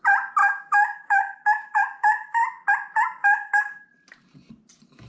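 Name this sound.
turkey call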